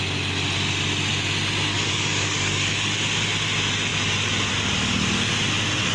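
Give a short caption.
John Deere tractor's diesel engine running steadily as it hauls two trailers loaded with sugarcane past, its low engine note building as it draws close.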